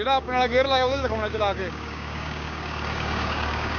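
Mahindra Arjun 555 DI tractor's diesel engine running as the tractor reverses, steadily getting louder through the second half. A man's voice is heard over it in the first two seconds.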